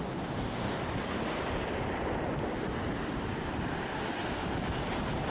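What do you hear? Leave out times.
Ocean waves washing and breaking against rock ledges, a steady surf noise, with wind buffeting the microphone.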